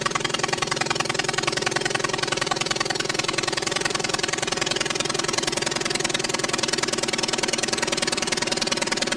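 A light aircraft's piston engine running at a steady speed, with a fast, even pulse.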